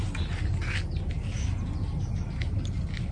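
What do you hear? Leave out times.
Outdoor ambience.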